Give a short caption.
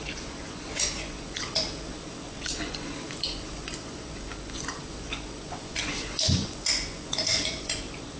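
Sticky chewing and mouth sounds of a person eating thick Vegemite by the spoonful.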